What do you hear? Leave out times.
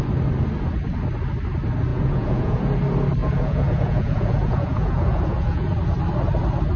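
Steady low drone of road and engine noise inside a 2014 Ford Mustang V6 cruising on the highway, heard from inside the cabin.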